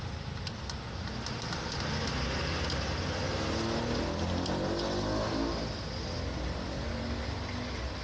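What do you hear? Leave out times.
Scattered clicks and knocks of a plastic microwave control panel and metal casing being handled, over a steady low hum.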